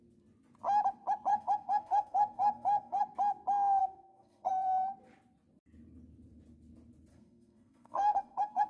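Zebra dove (Thai-bred perkutut bangkok) singing: a run of about a dozen quick cooing notes, then a single longer held coo about four and a half seconds in. A second run of quick coos starts near the end.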